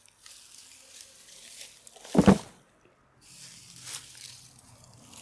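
Hands pulling weeds and old herb plants out of a raised bed: roots tearing from the soil and dry stems crackling and rustling as the clumps are pushed into a plastic pot. A single loud thump a little under two and a half seconds in.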